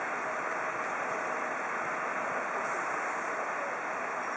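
Steady engine rumble and hiss from heavy vehicles idling, unbroken throughout.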